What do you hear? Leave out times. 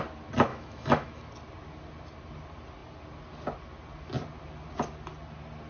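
Crab being eaten at the table: sharp clicks and cracks of shells being broken and a knife cutting against a plate.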